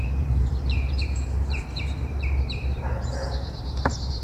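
Songbirds calling in the background: a run of short chirps, about three a second, then a high buzzy trill starting about three seconds in, over a low steady rumble.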